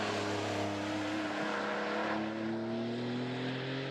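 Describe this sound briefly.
Porsche 911 Carrera 4S's twin-turbocharged flat-six accelerating and slowing on a race track, its note rising and falling through the gears.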